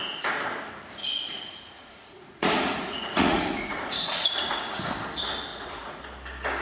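Table tennis ball knocking on paddles and table in a doubles match. There are a few separate knocks first, then a quicker run of sharp clicks with short high pings in a rally from about two and a half seconds in, ringing in a hard-walled hall.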